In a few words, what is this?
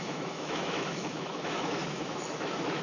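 freight train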